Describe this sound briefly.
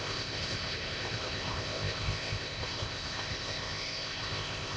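Freight train of tank cars rolling past.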